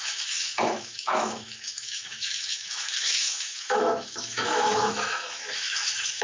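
Sliced onions sizzling in hot oil in an aluminium pot, a steady hiss. A spoon scrapes and knocks against the pot a few times as the onions are stirred, about a second in, around four to five seconds in, and near the end.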